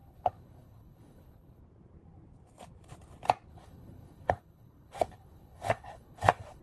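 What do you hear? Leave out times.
Chef's knife dicing a red onion on a wooden cutting board.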